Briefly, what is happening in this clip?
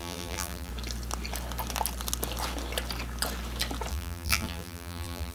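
Crackling clicks of a pepperoni pan pizza being torn apart by hand, mixed with soft chewing, over a steady low hum.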